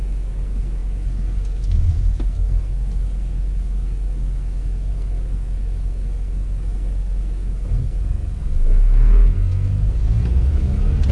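Road and engine noise inside a moving Dodge Caliber's cabin: a steady low rumble that swells briefly about eight and a half seconds in and runs a little louder near the end.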